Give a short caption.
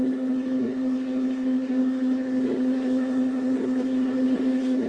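A steady, unchanging mechanical hum: a loud low drone with a fainter high whine above it, with a few faint ticks.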